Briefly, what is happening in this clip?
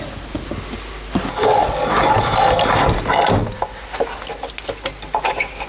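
Light clicks and taps of steel pins and wooden handle scales being fitted to a knife's steel liner.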